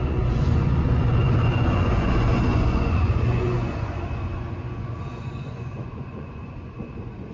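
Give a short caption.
Freight train passing close through a station.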